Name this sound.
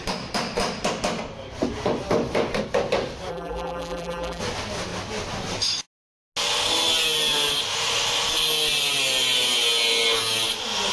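angle grinder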